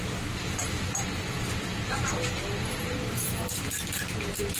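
Fork clinking against a ceramic bowl while beating a runny egg mixture: two light clicks about a second in, then a quick run of clinks over the last couple of seconds. A low steady hum lies underneath.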